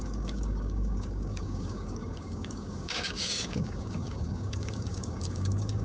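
Low steady rumble of a car running, heard from inside the cabin, with two brief hissing bursts a little over two and a half seconds in.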